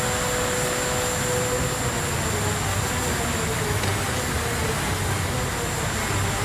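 Aircraft engine running at high power: a loud, steady roar of engine blast with a thin high tone held above it.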